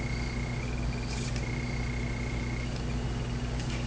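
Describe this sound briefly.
Trading cards being handled and slid against one another: a few brief soft brushing sounds over a steady low electrical hum.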